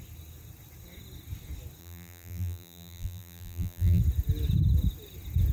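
Insects trilling steadily in the riverside grass, a faint high buzz. About four seconds in, two bouts of loud low rumbling noise hit the microphone.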